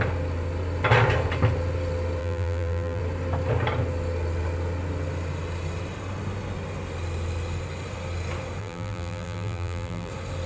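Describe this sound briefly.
Komatsu PC200 hydraulic excavator's diesel engine running steadily as it works, a constant low drone with a steady whine on top. Several short, sharp knocks break in.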